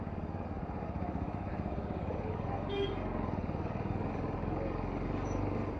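Motor scooter engine running with road and street noise while riding through a busy market street, and one short vehicle horn toot about two and a half seconds in.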